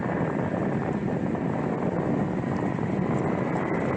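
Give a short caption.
Steady rushing noise of a moving vehicle with wind on the microphone, over a faint steady whine.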